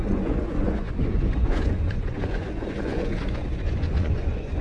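Santa Cruz Megatower full-suspension mountain bike riding down a dry, loose dirt trail: a steady rumble of tyres on dirt and wind over the microphone, with scattered clicks and rattles from the bike.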